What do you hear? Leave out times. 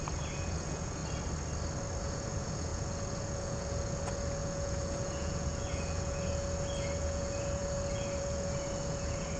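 A distant Whelen outdoor warning siren sounding one steady tone, faint under a steady insect chorus.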